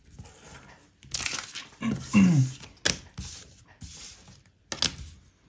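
A plastic protractor is handled, set down and slid over a sheet of paper on a table: paper rustling with a few sharp clicks and taps. A brief wordless vocal sound falls in pitch about two seconds in and is the loudest moment.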